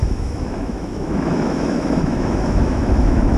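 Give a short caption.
Wind rushing over the microphone of a camera moving downhill on skis.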